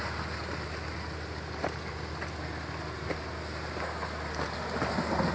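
Distant pickup truck engine running as the truck drives away over a muddy, rutted gravel track, under wind noise on the microphone. A sharp click about one and a half seconds in.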